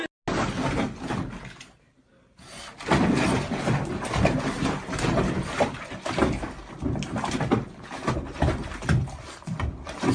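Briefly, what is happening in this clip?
Water splashing and knocking against a bathtub as a small dog moves through bubble bath.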